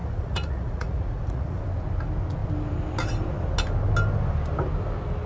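Metal ladle clinking and knocking against a large pot of noodle soup and the bowls as broth is ladled out, several sharp clinks spread unevenly over a low steady rumble.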